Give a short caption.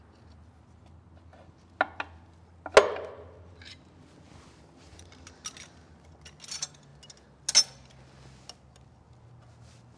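Hand tools clinking and scraping on metal as a CAT C15 front main seal is picked and pried out around the crankshaft nose. Irregular clicks and clanks.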